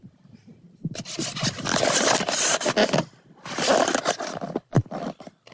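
Scraping and rustling of things being handled and shifted about on a cluttered table during tidying, in two stretches, then two short sharp knocks near the end.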